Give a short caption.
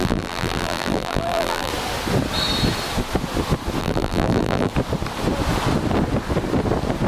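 Wind rumbling on the camera microphone.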